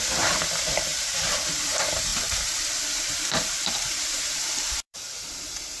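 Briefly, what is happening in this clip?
Diced potatoes sizzling in oil in a nonstick skillet, with scattered crackles and a wooden spatula stirring and scraping through them.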